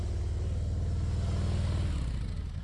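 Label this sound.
motorcycle engine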